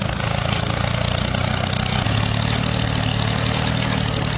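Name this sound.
model tractor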